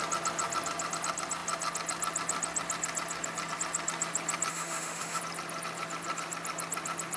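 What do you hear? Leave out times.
Milling machine running and cutting a steel shaft held in a dividing head under coolant: a steady motor and gearbox hum with a fast, fine high-pitched rattle from the cut.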